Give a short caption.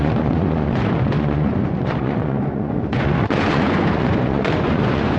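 Explosion of a train on the rails.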